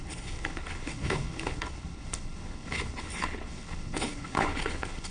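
Handling noise from a cardboard-backed glue blister card being turned over in the hand: faint scattered clicks and rustles, with one louder knock about four and a half seconds in.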